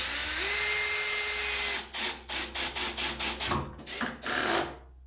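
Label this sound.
drill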